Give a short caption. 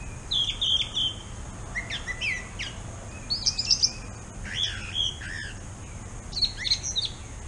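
A single songbird singing from inside dense bamboo.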